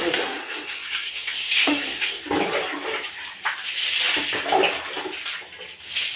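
Tap water running and splashing as hair is rinsed under it to wash out coloured powder.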